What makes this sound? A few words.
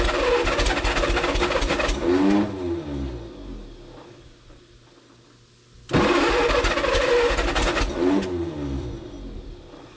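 tractor engine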